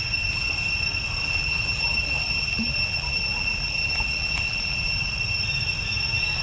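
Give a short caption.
Steady, high-pitched insect drone: one unbroken tone with fainter overtones above it, over a low rumble and a few faint clicks.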